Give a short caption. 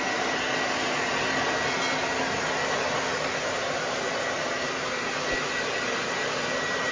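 Handheld hair dryer blowing steadily on a dog's coat, a constant rushing of air with a thin steady whine on top.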